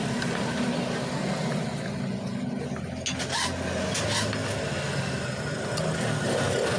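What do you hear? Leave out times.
Scattered metallic taps and scrapes as a long steel rod works inside an aluminium motorcycle water pump housing, at the seat of its seal.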